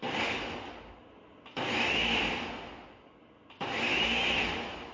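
Ninja blender pulsed three times, chopping cooked figs and lemons; each burst starts sharply and winds down over a second or so.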